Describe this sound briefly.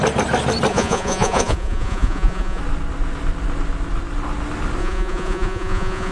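Heavy diesel machinery engine running with a deep, steady rumble.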